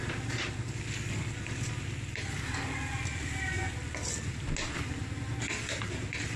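Wooden spatula stirring and scraping ground pork and diced potato in an aluminium wok, with the food sizzling in the pan. The spatula knocks sharply against the pan several times, over a steady low hum.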